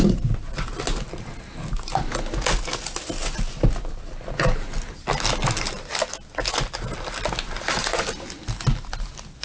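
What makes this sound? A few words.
plastic wrap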